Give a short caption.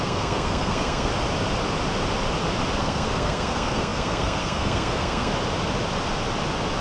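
Small Great Lakes waves breaking and washing in, heard as a steady, even rush of surf.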